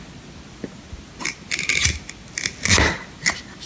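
Wooden toy knife rubbing and knocking against a wooden play-food loaf as a toddler saws at it: scattered soft scrapes and ticks, then a sharper click about three seconds in as the slice comes apart.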